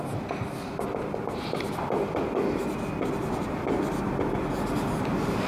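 Marker pen writing on a whiteboard: a quick run of short taps and squeaks as the letters are stroked on, stopping about four and a half seconds in.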